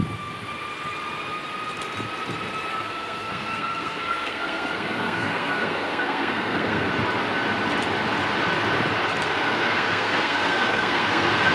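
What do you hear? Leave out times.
Twin-engine Airbus A330 jet engines spooling up to takeoff thrust.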